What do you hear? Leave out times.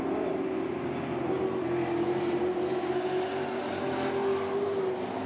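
Dirt-track super trucks racing at speed, their engines running loud and steady.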